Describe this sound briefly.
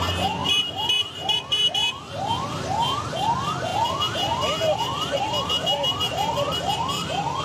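Vehicle siren in a fast yelp.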